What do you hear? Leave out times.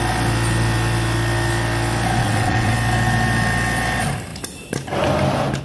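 Industrial rotating-head template sewing machine running at speed with a steady hum.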